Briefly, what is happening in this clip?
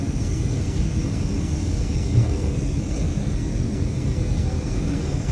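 Potain MD569 tower crane running as it swings a hanging steel beam.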